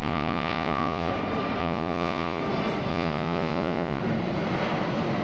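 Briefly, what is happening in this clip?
Airbus A340-600 jet airliner with four Rolls-Royce Trent 500 turbofans climbing away overhead in a banking turn. The engines make a loud, steady jet noise throughout.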